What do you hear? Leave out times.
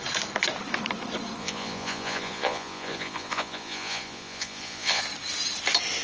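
Small irregular clicks and rustles of a wire lead and its metal clip being handled while a ground lead is hooked up.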